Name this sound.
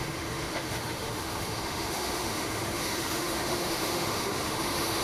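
motor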